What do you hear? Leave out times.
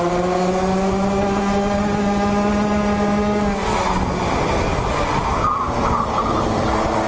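Junior Rotax Max 125 cc two-stroke kart engine at racing speed, heard onboard. Its pitch climbs steadily along each straight and drops away sharply as the driver lifts and brakes for a corner, several times over.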